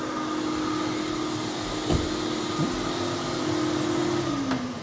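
A carpet-cleaning extractor's vacuum motor running with a steady whine, then switched off near the end, its pitch falling as it winds down. A single light knock about one and a half seconds in.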